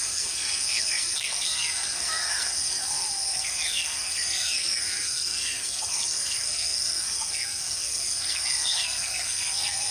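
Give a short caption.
Many wild birds calling and chirping in short whistled notes over a steady high-pitched drone.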